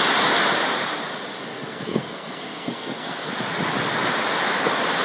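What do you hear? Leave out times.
Ocean surf breaking and washing up a sandy beach.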